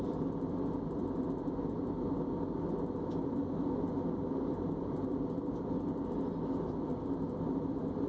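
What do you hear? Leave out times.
Airbus A320 cabin noise in flight: a steady drone of jet engines and rushing air, with a constant hum of a few held tones.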